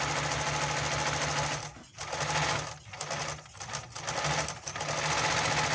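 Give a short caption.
Olimpia multi-stitch zigzag sewing machine sewing at a steady speed.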